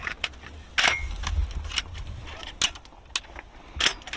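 Irregular sharp clicks, clinks and rustling of hunters handling gear in a cramped duck blind, over a low rumble. The loudest clicks come about a second in and again near three and four seconds.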